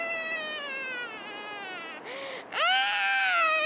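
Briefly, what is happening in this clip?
A child's high-pitched voice letting out two long wails, each sliding slowly down in pitch.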